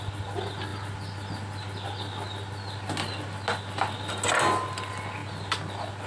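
Tool and wire handling: a few sharp clicks and one louder, brief knock about four and a half seconds in, over a low steady electrical hum.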